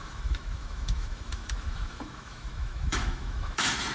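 Low rumble with a few faint clicks, then a sharp crack about three seconds in and a louder, sharp bang just before the end.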